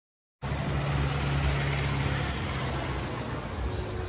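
Loud, steady engine noise with a low hum, starting abruptly about half a second in.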